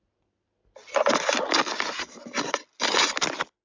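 Loud, rough, unpitched noise from the soundtrack of a smoke-detector spy camera's recording being played back, with a thinner sound than the room speech. It starts about a second in, breaks briefly, and stops sharply shortly before the end.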